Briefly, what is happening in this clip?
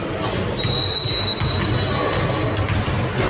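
Basketball game in a gym: a ball bouncing on the court in scattered knocks over a steady murmur of voices.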